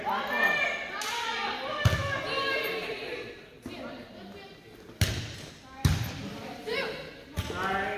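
A volleyball in play in a gym: four sharp smacks of the ball, about two seconds in, at about five and six seconds, and near the end, amid players' voices.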